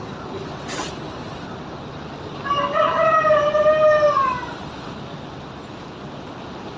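A rooster crowing once, a call of about two seconds that starts broken and falls away at the end. A short sharp click sounds about half a second in, over a steady hiss.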